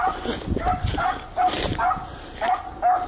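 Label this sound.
dog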